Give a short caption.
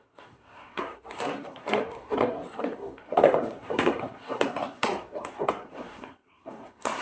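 Scissors cutting and sawing through the packing tape and plastic wrapping of a cardboard parcel, with rustling and crinkling.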